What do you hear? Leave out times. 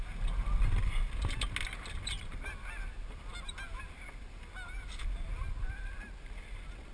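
Wind and water noise aboard a small sailing dinghy under way.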